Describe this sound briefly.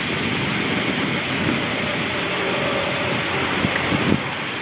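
BMW M6 Competition convertible idling with its twin-turbo V8 as the power folding roof finishes stowing.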